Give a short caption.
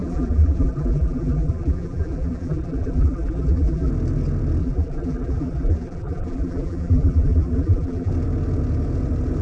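Tractor engine running steadily, driving a PTO-powered post hole auger that bores into the soil.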